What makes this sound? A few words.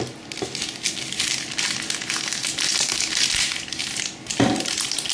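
plastic packaging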